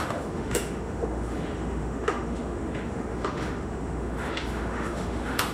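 A few faint, scattered clicks and crinkles of a plastic water bottle being handled, over quiet room tone.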